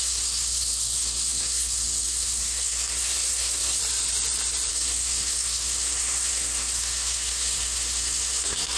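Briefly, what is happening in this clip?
Seasoned chicken tenders frying in hot olive oil in a pan.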